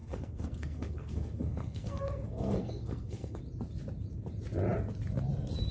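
Water buffalo's hooves stepping on a brick path as it is led, faint and irregular, with two short faint calls about two and a half and four and a half seconds in and one sharp click near the end.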